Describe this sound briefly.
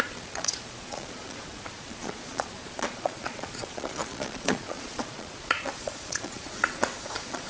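Close-miked mouth sounds of eating soft ice cream: scattered wet lip smacks and soft chewing clicks at an irregular pace.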